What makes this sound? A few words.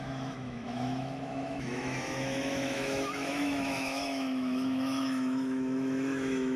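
off-road vehicle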